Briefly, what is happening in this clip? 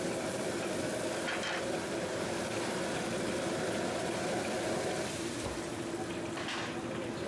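Shrimp sizzling loudly as they fry in oil in a wok, with a steady hum underneath.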